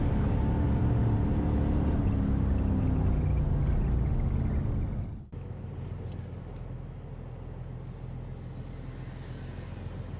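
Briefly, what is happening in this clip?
Caterpillar diesel engine of a Peterbilt 362 cabover truck running on the road.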